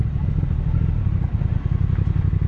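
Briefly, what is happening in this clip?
Triumph Speed Twin 1200's parallel-twin engine running under throttle.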